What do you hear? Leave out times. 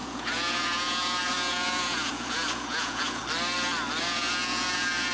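Bench grinder's brass wire wheel brushing rust off a metal clockmaker's staking-set frame: a harsh scratching hiss, with the motor's whine dipping and recovering in pitch as the part is pressed against the wheel.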